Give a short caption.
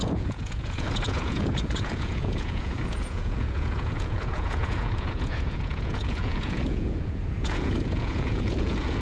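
Mountain bike riding fast down a dirt trail: heavy wind buffeting on the microphone over tyres rumbling on the ground, with frequent short knocks and rattles from the bike.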